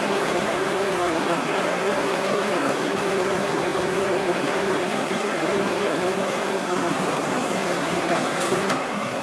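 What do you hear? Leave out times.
A vehicle engine idling steadily.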